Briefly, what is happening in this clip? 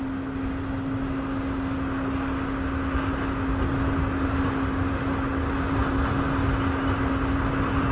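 Jet ski engine running under throttle over rushing wind and water noise.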